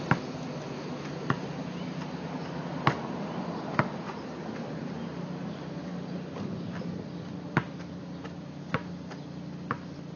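A basketball bouncing and knocking on an outdoor asphalt court, about seven sharp, scattered hits, under a steady faint low hum.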